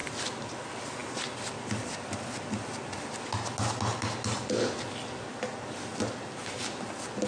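Hands kneading and pressing a ball of bread dough on a silicone baking mat: soft pats and rubbing, with a quick run of sharper taps and slaps around the middle.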